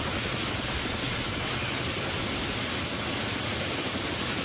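Mil Mi-8-type twin-turbine helicopter running on the ground: a steady, loud mix of turbine whine and rotor noise that does not change.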